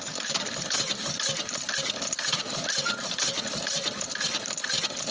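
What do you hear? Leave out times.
An 18 hp desi-built horizontal stationary diesel engine of Ruston Hornsby pattern, running steadily with its flywheel turning, at a fast, even beat.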